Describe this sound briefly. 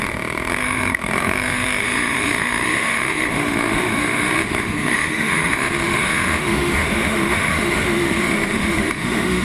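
Honda TRX450R quad's single-cylinder four-stroke engine racing on a motocross track, the revs rising and falling through acceleration and braking. There are a few sharp knocks along the way.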